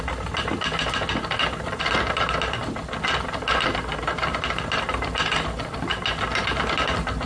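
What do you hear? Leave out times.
Wooden flyer spinning wheel running steadily as merino is spun into yarn: a rapid, irregular ticking rattle from the turning wheel, flyer and bobbin over a constant low hum.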